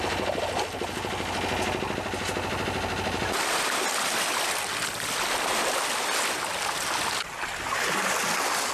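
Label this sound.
boat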